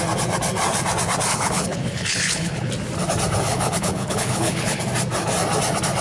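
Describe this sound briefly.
Fingertips rubbing soft pastel into pastel paper to blend and feather cloud edges: a continuous dry, scratchy rubbing with a few brief breaks as the hand lifts and shifts.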